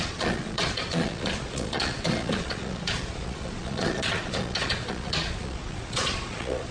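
A series of faint, irregular light clicks and taps, a few a second.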